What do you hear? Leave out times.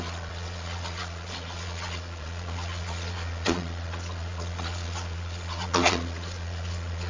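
Tongs knocking and scraping against a frying pan as spaghetti is tossed in sauce: a few sharp clicks.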